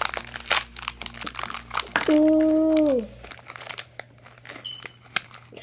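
Foil blind-bag wrapper crinkling and tearing as it is pulled open by hand, with the plastic toy capsule inside rattling against it. About two seconds in, a loud steady tone is held for about a second and slides down in pitch at its end; after that, only lighter crackles.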